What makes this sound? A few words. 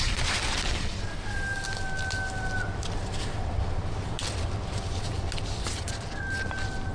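rooster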